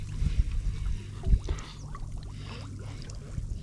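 Water sloshing and trickling as a person wades neck-deep in a weedy canal, over a steady low rumble, with a few low thumps in the water, the loudest about one and a half seconds in.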